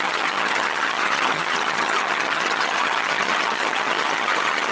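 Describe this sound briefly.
Shallow rocky creek running over stones in small rapids: a steady rush and splash of water.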